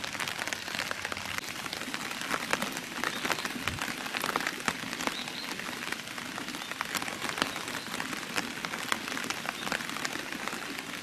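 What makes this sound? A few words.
rain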